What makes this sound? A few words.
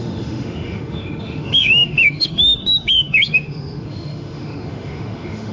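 magpie-robin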